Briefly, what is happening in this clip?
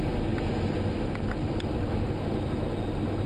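Vehicle driving, heard from inside the cabin: a steady engine and road rumble.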